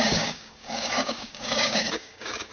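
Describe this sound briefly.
Hand bow saw with a tubular steel frame cutting through a dead, snow-covered log, with rhythmic rasping push-and-pull strokes.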